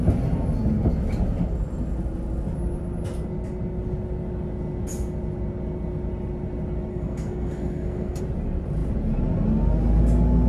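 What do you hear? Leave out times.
Cummins ISB6.7 six-cylinder diesel of an Otokar Vectio C city bus, heard from inside the passenger cabin.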